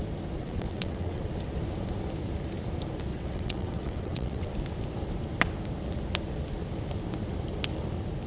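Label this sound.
ambient noise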